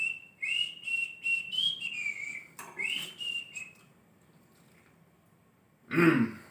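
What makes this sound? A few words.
whistling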